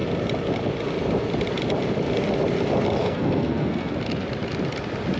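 Yamaha Aerox 155 scooter engine running as the scooter is ridden, with wind noise on the microphone.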